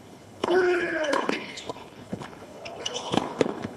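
Tennis ball struck by rackets and bouncing on the hard court during a doubles rally: several sharp, irregular hits over the last two and a half seconds. A short vocal call is heard about half a second in.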